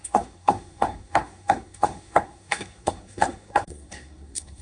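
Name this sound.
mortar and pestle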